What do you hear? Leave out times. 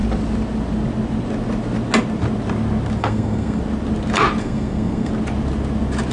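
Rigid clear plastic clamshell packaging being handled, giving scattered clicks and creaks.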